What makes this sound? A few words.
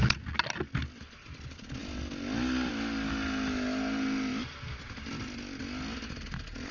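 chainsaw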